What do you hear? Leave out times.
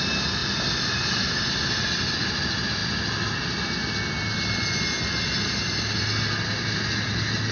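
Embraer E-Jet regional jet's twin turbofan engines running, a steady rush with high whining tones that slowly fall in pitch as the engines wind down.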